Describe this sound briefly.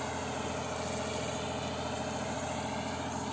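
Front-loader tractor's engine running steadily.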